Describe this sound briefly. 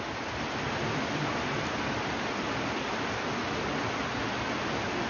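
Steady rain falling on garden plants and the ground, an even hiss.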